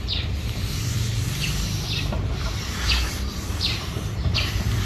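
A bird calling over and over: short, high chirps that sweep downward, about one every three-quarters of a second, over a steady low rumble.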